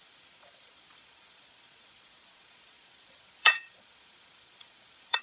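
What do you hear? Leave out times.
Spoon and fork clinking against a plate while eating.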